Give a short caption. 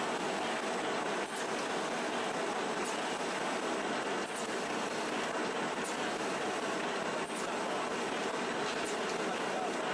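A CDH-210F-2 handkerchief tissue paper machine line running: a loud, steady, dense mechanical clatter from its rollers and folding and cutting gear, with occasional sharp clicks.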